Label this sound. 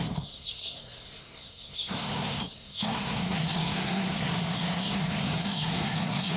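sprayer pump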